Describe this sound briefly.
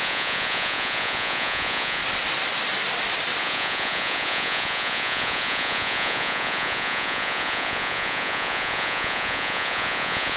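Cloudburst rain pouring down in a steady rush.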